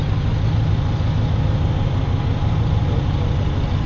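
Steady low rumble of wind buffeting the handheld camera's microphone outdoors, without a break.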